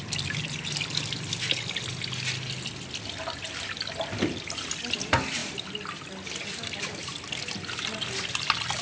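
Tap water running and splashing over a large barracuda in a stainless steel sink as hands rub and rinse it, with small wet clicks and slaps. One sharp knock about five seconds in.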